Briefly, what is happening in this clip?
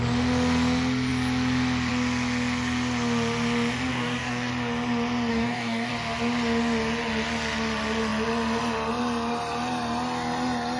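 Diesel pickup truck engine at full throttle on a truck pull.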